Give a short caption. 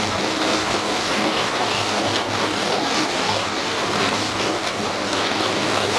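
Steady rush of water and air noise from a boat under way on open water, with a low steady hum underneath that drops out briefly a few times.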